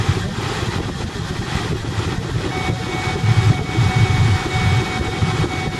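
Car driven on a sandy dirt road, heard from inside the cabin: the engine running under a steady low rumble of tyres on the rough surface. A thin, steady high tone joins in about halfway through.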